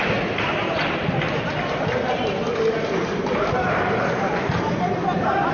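Indoor basketball court ambience: a background murmur of voices in the hall, with a few short thuds of a ball bouncing on the hardwood floor.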